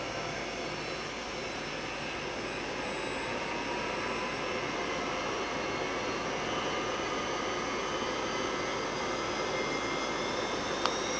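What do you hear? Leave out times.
A homemade tin-can jet engine burning gas with a steady roar.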